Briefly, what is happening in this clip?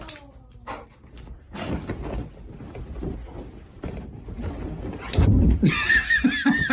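A dog scrambles about on a bed with the bedding rustling.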